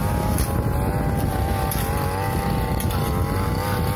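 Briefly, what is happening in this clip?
Backpack brush cutter's small petrol engine running hard while cutting long grass, its pitch wavering up and down as the throttle and load change.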